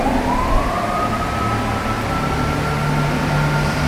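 A siren wailing: one thin tone that rises in pitch over the first second or so, then holds steady.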